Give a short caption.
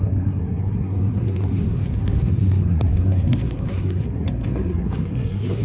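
A steady low rumble with a few faint clicks.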